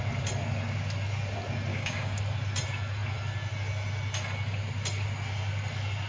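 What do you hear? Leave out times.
Hot oil sizzling steadily in a wok as small puris deep-fry.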